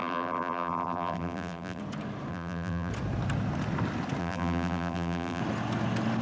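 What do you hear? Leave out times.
American muscle car engines.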